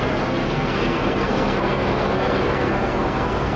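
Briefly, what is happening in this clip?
Helicopter rotor and engine noise, loud and steady.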